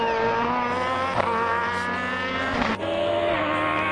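Peugeot 207 Super 2000 rally car's engine pulling hard, its pitch climbing steadily as the car accelerates out of a hairpin. The sound breaks off abruptly about three seconds in.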